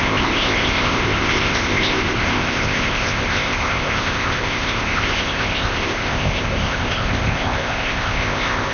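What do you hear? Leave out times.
Steady hiss of water.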